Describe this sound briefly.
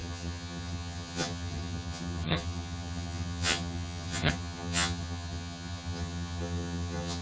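Electric multiple unit train running, heard from inside the driver's cab: a steady low rumble with sharp, irregular clicks, about eight in all, as the wheels cross points and rail joints, under a faint steady high tone.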